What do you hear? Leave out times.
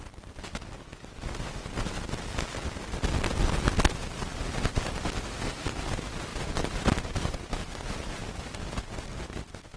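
Bombardier C30 metro train heard from inside the car as it runs through a tunnel between stations.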